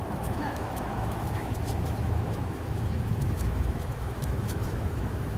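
Light, irregular clicking of a corgi's claws on concrete as it walks and sniffs along on the leash, over a low steady rumble.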